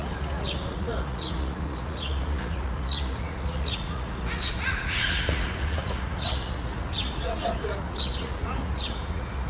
yard ambience, kids playing, sounds from inside building
(Sony PCM D50, DPA4060)